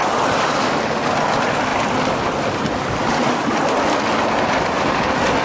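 Steady rush of wind and water spray over choppy water, with a few sharper splashes about two-thirds of the way through.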